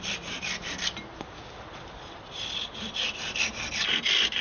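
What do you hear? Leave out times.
Hand saw cutting through hazel rods to trim the ends of a woven hazel panel.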